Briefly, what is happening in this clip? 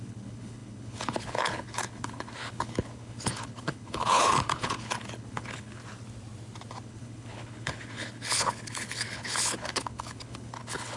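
Louis Vuitton Zippy Organizer in Damier Graphite canvas being handled: scattered small clicks and rustles of its leather and canvas compartments and zip.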